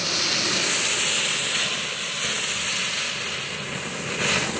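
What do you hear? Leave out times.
Strobe-light flash pot firework burning.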